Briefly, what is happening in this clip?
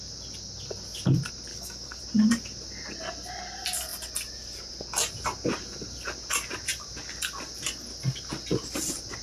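Close-up eating sounds of a man eating biryani with his hand: chewing and lip smacking, with scattered clicks of fingers working rice on a steel plate. A steady high hiss runs underneath.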